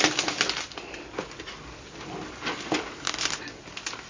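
Clear plastic wrap crinkling as it is handled around a basket, busiest in the first second and then down to scattered crackles.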